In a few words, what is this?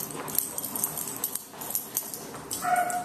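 dog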